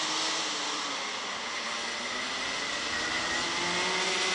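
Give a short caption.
A pack of Rotax Junior two-stroke kart engines at full throttle, with many overlapping engine notes rising and falling as the karts accelerate and brake.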